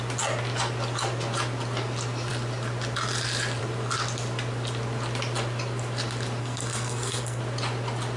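Close-miked chewing of crispy fried seafood: scattered crunches and wet mouth clicks, in small clusters, over a steady low hum.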